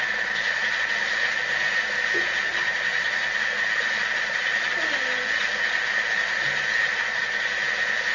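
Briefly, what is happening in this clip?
Thermomix food processor motor running steadily at speed with a high whine, blending the tapenade ingredients.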